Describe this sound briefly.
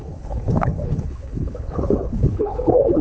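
Muffled water sound picked up by a camera held underwater: irregular low sloshing and gurgling that swells and fades, with a faint steady hum under it for most of the time.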